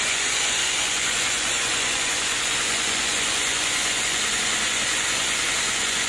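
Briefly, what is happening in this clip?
Band sawmill running without cutting: a steady machine noise with a strong hiss.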